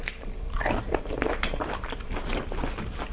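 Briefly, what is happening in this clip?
Close-miked eating of marinated raw prawns: a steady run of crackling clicks as the shells are pulled apart and bitten, with wet sucking and chewing.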